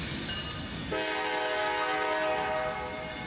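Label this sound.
locomotive horn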